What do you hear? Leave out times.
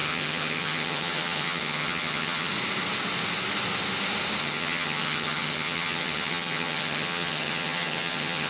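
Steady machinery noise of a vapour absorption chiller plant running: an even rushing noise with a constant low hum beneath, unchanging throughout.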